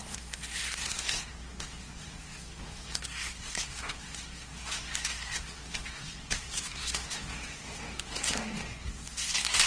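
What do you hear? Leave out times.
Bible pages being turned at the pulpit microphone while looking up a verse.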